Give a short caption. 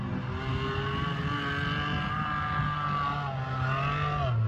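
Off-road 4x4 engines revving hard under load on a steep muddy climb, the engine note rising and falling several times.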